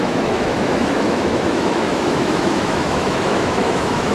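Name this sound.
river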